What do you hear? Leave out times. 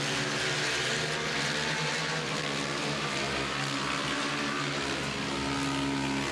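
Several racing quad bikes (ATVs) running hard around a dirt speedway track, their engines loud and overlapping, rising and falling in pitch as they come through the bends.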